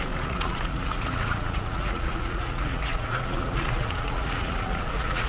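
Steady rain, with scattered drops tapping, over the low hum of a small car engine moving off slowly.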